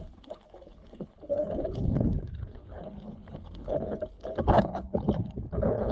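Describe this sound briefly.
Muffled underwater rumbling and sloshing of water around a camera in its waterproof housing as a freediver swims, broken by scattered knocks and clicks.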